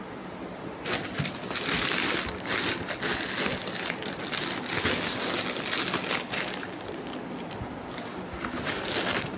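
Plastic courier packaging crinkling and rustling as a parcel is handled and opened by hand, in irregular bursts that are heaviest from about one to three seconds in.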